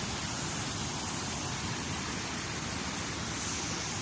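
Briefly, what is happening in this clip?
Rushing water making a steady, even hiss with no separate events.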